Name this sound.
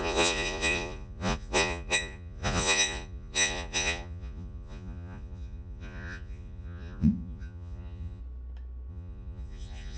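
ice in glass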